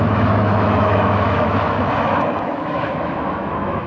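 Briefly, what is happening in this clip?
Lockheed C-130J Hercules flying low overhead, its four turboprop engines and six-bladed propellers giving a steady drone with a low hum.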